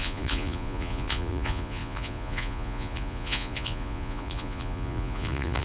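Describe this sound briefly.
Scattered faint clicks and light taps of hands handling a liquid glue bottle and small paper cut-outs on a craft table, over a low steady hum.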